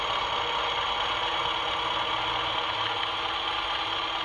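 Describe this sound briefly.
Sound-fitted model Class 20 diesel locomotive running.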